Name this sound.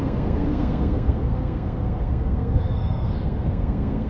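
traffic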